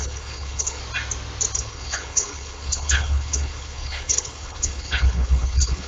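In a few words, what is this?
crochet hook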